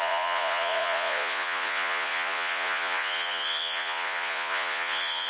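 Audience applauding, with a few held, high-pitched calls standing out over the clapping.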